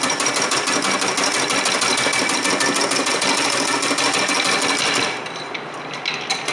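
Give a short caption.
Wire balloon whisk beating fresh cream by hand in a ceramic bowl set over an ice bath: a fast, steady clatter of whisk strokes against the bowl.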